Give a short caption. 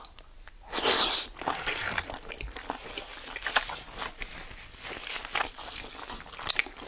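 A person biting into and chewing large pan-fried stuffed buns, a steady run of wet mouth clicks and smacks.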